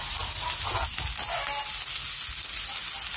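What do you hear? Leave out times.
Chicken pieces sizzling on a wire grill over glowing coconut-shell charcoal: a steady hiss with a few sharp clicks scattered through it.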